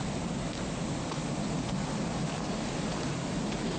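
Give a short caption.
Wind on the microphone: a steady low rumbling hiss, with scattered faint clicks throughout.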